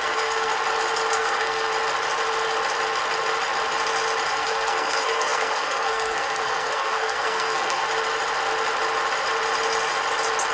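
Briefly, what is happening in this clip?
Cine film projector running: a steady mechanical whirr with a constant hum, unchanging throughout.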